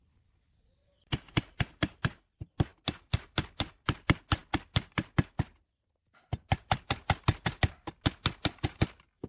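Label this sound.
hammer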